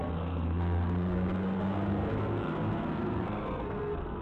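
Semi-truck tractor unit's diesel engine running loud under hard acceleration, a pass in a truck loudness contest; its pitch climbs for about two seconds, then drops back.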